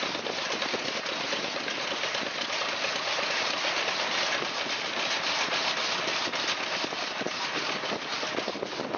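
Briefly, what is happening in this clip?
An 1891 Ireland straight-line drag saw running, its reciprocating mechanism driven by a belt from a small tractor engine, with a fast, even mechanical clatter that keeps a steady level throughout.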